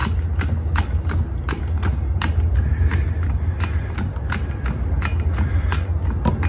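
Hand-pumped portable hydraulic ram pressing out a bent aluminium wheel lip: a run of sharp, irregular clicks, about three a second, over a steady low hum.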